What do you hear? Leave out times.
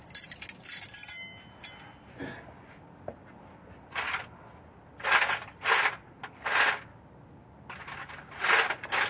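Metal sockets and hand tools clinking and rattling as they are sorted through in search of a 13 mm hex socket.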